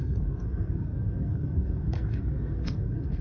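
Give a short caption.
Baseball trading cards being slid and flipped against each other in the hands: a few faint scattered ticks and scrapes over a steady low hum.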